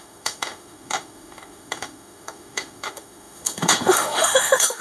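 Light clicks and taps, about two a second, as a kitten bats at window blind tassels on the sill; about four seconds in they turn into a dense flurry of clicking and rustling.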